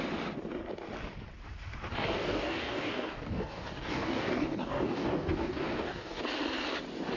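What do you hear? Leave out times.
Wind rushing over an action camera's microphone during a fast run downhill, mixed with the scrape of a snowboard sliding over snow. The noise swells and eases as the rider turns.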